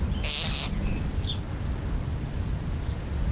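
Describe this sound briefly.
Wild birds calling at a feeding spot.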